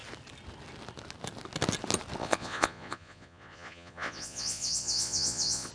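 Rustling and a few sharp clicks from hands working a knife on a skinned cottonmouth carcass, the loudest clicks about one and a half to two and a half seconds in. Past the middle a bird calls a quick series of about seven high notes, each sweeping up and down.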